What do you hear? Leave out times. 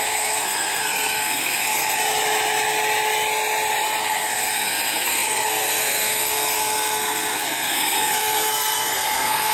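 Electric hot air brush running: its small fan motor gives a steady high whine with rushing air.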